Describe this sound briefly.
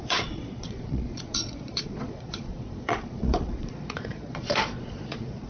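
Small metal rings clicking and clinking faintly as they are handled.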